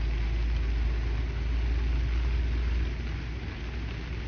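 A low, steady rumble with no distinct tones, as of wind on the microphone.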